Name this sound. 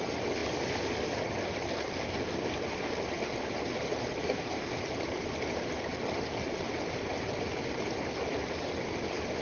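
slurry pipe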